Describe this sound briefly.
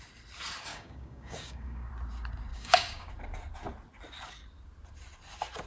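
Pages of a large paper lyric booklet being turned by hand, a short rustling swish with each turn, repeated over and over.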